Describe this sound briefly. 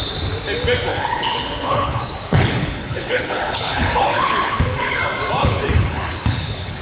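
Basketball game on a hardwood gym court: a ball bouncing as it is dribbled, short high-pitched sneaker squeaks, and indistinct voices, all echoing in the large hall.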